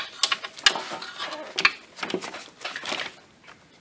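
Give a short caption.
Irregular metallic clicks and clinks of a steel bolt and fingers working against the A/C compressor's mounting bracket while the bolt is being fished into its hole.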